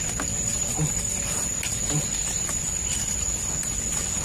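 Insects droning steadily at one high pitch, with three sharp clicks spread through.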